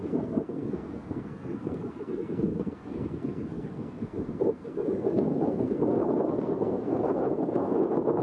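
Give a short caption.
Wind gusting across the camera microphone: a loud, low rushing noise that swells and drops.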